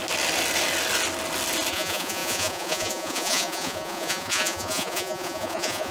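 GlamGlow GravityMud glitter peel-off mask being peeled from the skin: a faint sticky tearing, then a few sharp little crackles as the film pulls away.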